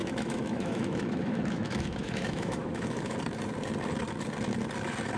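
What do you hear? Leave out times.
An engine running steadily.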